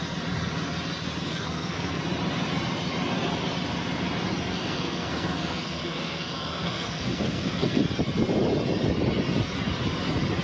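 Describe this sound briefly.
Cat D7E LGP waste-handler crawler dozer's diesel engine idling steadily.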